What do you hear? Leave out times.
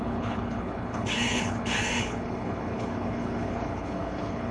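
MTR M-Train electric multiple unit heard from inside the carriage.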